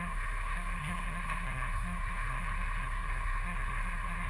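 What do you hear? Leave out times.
Tow truck's engine idling steadily, heard from a camera mounted on its hood.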